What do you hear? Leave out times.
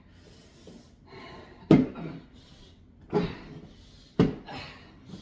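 A man's heavy, pained breathing.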